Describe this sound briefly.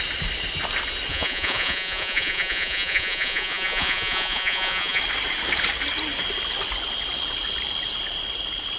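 Forest insects droning in several steady high-pitched tones.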